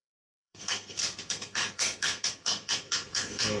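Hands clapping in a steady rhythm, about four claps a second, starting just under a second in; a voice begins near the end.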